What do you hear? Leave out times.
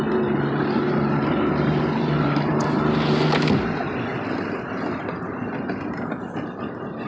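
Boat motor running steadily at low speed.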